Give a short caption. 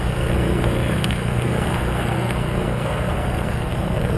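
Ride noise from a bicycle-mounted camera on a gravel trail: tyre rumble and wind.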